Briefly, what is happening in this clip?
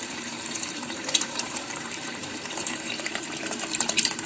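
Meat broth being poured into a hot pot of fried mutton trotters and masala.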